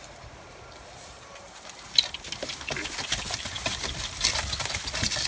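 Puppies scrambling and scuffling about in straw bedding, with rustling and many small clicks and scrapes that start with a sharp click about two seconds in, mixed with footsteps in the straw and a few faint puppy squeaks.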